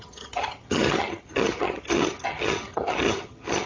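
A person biting into and chewing kettle-style potato chips: a run of short, irregular crisp crunches, two or three a second.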